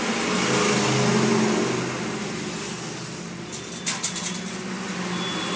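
A motor vehicle engine running nearby, its steady hum swelling about a second in and then easing off. A few sharp clicks come about four seconds in.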